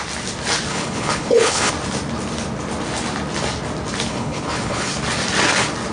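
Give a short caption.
Scattered rustles and knocks of gift packaging being handled while a box of presents is unpacked.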